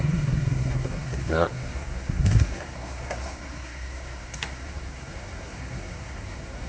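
Tuna eyes going into a pot of boiling coconut water: a few light knocks and one louder thump about two seconds in, then a quiet, steady noise from the boiling pot.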